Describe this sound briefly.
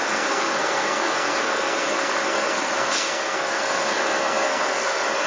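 Steady, loud machinery noise of a steel rolling mill running with a hot bar on the roller tables and stands, carrying a few faint steady tones.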